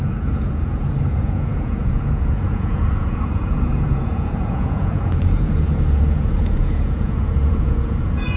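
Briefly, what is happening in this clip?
Steady low background rumble.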